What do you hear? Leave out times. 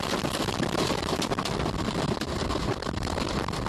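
Tornado winds and torrential rain battering a car, heard from inside the cabin.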